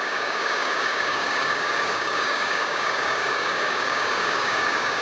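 Hairdryer running and blowing onto a spinning fidget spinner held on the fingers: a steady rush of air with a constant high whine from the motor and fan.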